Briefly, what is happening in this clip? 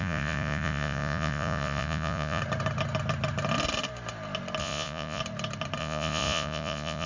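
Honda NS400R two-stroke V3 engine running steadily.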